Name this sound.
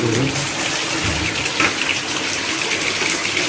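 pouring water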